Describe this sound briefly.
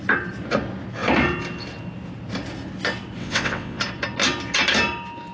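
Scattered metal clinks and scrapes as a driveshaft is turned by hand and its flange is worked into line with the bolt holes.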